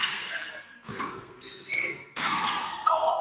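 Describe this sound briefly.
Badminton doubles rally in a large indoor hall: repeated sharp racket hits on the shuttlecock and short shoe squeaks on the court floor, echoing, with players' voices between points.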